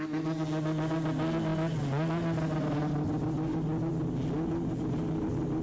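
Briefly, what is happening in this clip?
Yamaha RX-King two-stroke single-cylinder engines revving hard through loud aftermarket exhausts.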